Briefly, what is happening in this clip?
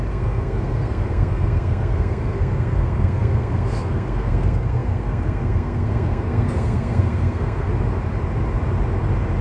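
Inside a moving car: a steady low rumble of road and engine noise while driving.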